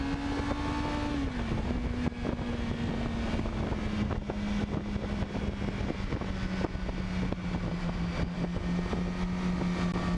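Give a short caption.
Sport motorcycle engine running hard on a racetrack, heard from on the bike with wind rushing over the microphone.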